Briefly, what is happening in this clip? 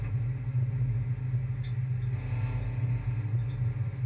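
Kia Picanto race car heard on board: a loud, steady low drone of engine and road noise, with the engine note rising and falling as it is driven through the gears, and a few brief knocks.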